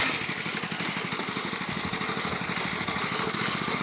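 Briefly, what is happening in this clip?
Small gas engine of an off-road go-kart running as the kart is driven over dirt.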